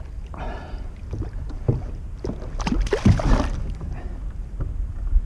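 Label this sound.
kayak paddle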